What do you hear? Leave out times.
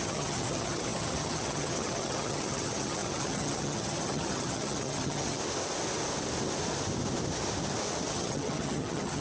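River water rushing over rocks in a shallow rapid, a steady rush.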